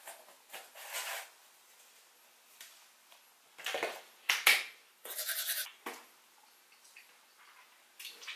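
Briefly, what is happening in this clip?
Teeth being scrubbed with a manual toothbrush.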